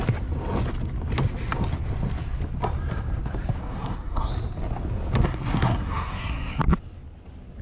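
Irregular knocks and clicks of handling in a fishing boat as a freshly caught smallmouth bass is unhooked with pliers, over a steady low rumble. A louder click comes about six and a half seconds in, then the handling noise stops.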